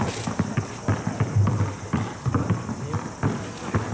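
A basketball being dribbled on an asphalt court, mixed with the quick patter and scuffs of sneakers as a player drives toward the basket, in a run of irregular thuds.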